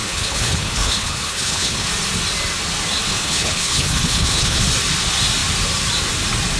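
Steam hissing steadily from a standing BR Standard 9F steam locomotive, over a low rumble that swells about four and a half seconds in.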